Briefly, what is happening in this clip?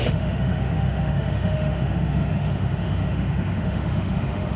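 John Deere 5405 tractor's three-cylinder common-rail diesel engine running steadily under load while pulling a cultivator through wet soil.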